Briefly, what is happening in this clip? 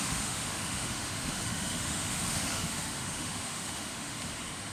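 Ocean surf breaking and washing over rocks: a steady low rush that swells briefly a few times as waves crash, with wind buffeting the microphone.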